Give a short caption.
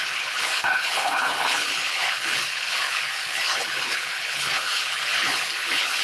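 Minced mutton, potatoes and capsicum sizzling in hot oil in a kadhai, with a spatula scraping and clinking against the pan as it is stirred.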